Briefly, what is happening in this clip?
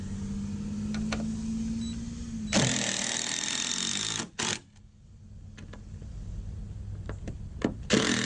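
Cordless drill driving screws into wooden deck boards.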